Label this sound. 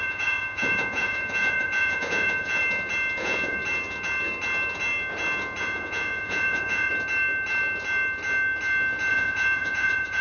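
crossing bell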